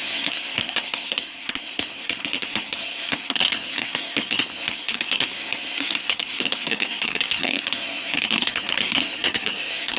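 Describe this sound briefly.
Aerial fireworks shells bursting in quick succession: a dense, continuous run of sharp bangs and pops over steady crackling.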